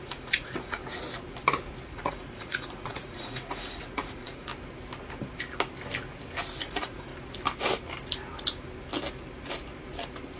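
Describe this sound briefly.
Close-miked chewing and biting of pan-grilled chicken, a continual run of small sharp crunchy clicks with a couple of louder ones, over a faint steady hum.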